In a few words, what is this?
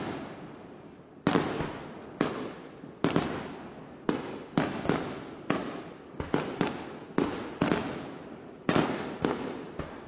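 fireworks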